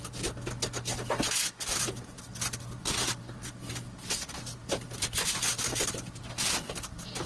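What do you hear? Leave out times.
Light, irregular clicks and taps of plastic HO scale track sections being handled, fitted and pressed down onto incline risers.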